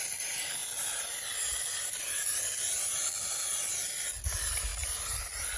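Hand-pump pressure sprayer misting diesel onto a motorcycle's cylinder fins, a steady hiss. A low rumble joins in about four and a half seconds in.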